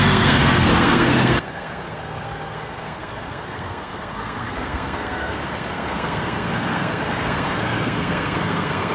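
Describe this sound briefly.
Autocar ACX garbage truck with a New Way Roto PAC side-loader body.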